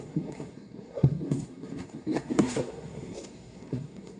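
Cardboard laptop box being handled and opened by hand: scraping and rubbing of the cardboard with several light knocks, loudest about one and a half and two and a half seconds in.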